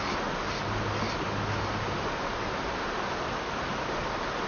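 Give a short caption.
Shallow river rushing over rocks, a steady, even hiss.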